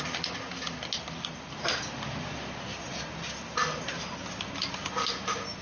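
Hand sanding a car fender patched with body filler, using sandpaper on a small block. The strokes come as short, irregular scratches and sharp ticks, a few a second.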